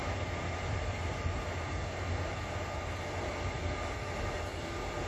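Locomotive-hauled passenger train running away along the track, a steady low rumble with a faint, steady high whine over it.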